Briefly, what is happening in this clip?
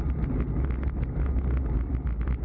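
Steady wind buffeting and road rumble on the microphone of a camera moving with a bicycle on the road, loud and unbroken throughout.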